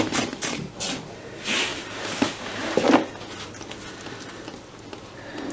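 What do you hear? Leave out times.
Hand-spun cake turntable carrying a paint-covered canvas inside a tub.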